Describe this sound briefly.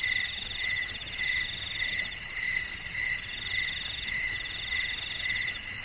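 Night chorus of crickets and other insects: a steady high trill over a lower chirp that repeats evenly.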